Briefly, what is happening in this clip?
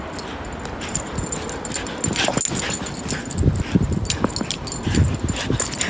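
Siberian husky puppy giving short whimpers and yips while playing, with scattered thumps and crunches from its romping in the snow.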